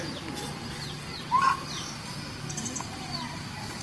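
An infant pig-tailed macaque gives a single short, squeaky coo about one and a half seconds in. Faint high chirps of small birds sit behind it.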